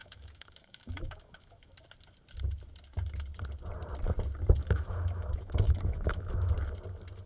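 Underwater sound picked up by a submerged camera: a low rumble of water moving past the housing, louder from about two and a half seconds in, with many small clicks and crackles throughout.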